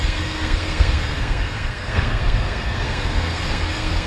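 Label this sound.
skid steer loader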